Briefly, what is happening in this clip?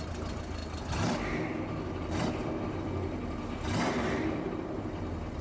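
1970 Plymouth Superbird's 440 cubic-inch V8 idling steadily through its twin exhausts.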